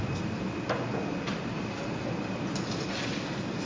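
Room noise over the church PA with a faint steady high whine, a low microphone thump right at the start and a sharp click about a second in, then a soft rustle of paper being handled near the end.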